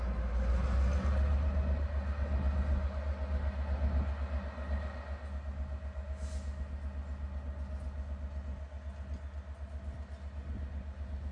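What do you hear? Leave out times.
Belgrano Norte commuter train's diesel locomotive pulling out.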